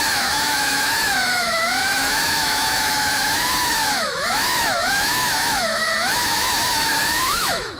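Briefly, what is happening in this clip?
GEPRC Cinelog 35 ducted cinewhoop's brushless motors and props whining loudly, heard from the onboard camera, the pitch rising and falling constantly with the throttle.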